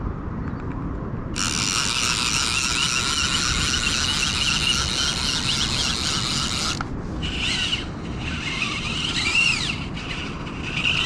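Fly reel's click-and-pawl drag buzzing as line is pulled from the spool, in one steady run of about five seconds, then three shorter bursts that rise and fall in pitch as the spool speeds up and slows, typical of a hooked fish taking line.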